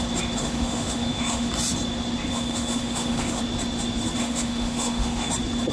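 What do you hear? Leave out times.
Faber-Castell Castell 9000 graphite pencil scratching faintly on sketchbook paper in short, quick strokes while writing lettering.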